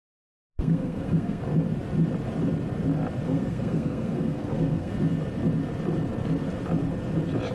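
Fetal heart monitor's loudspeaker playing the unborn baby's heartbeat as a rhythmic whooshing pulse, about two beats a second, which starts suddenly about half a second in.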